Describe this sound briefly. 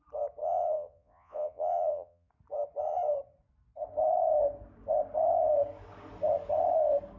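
Spotted dove (derkuku) cooing steadily.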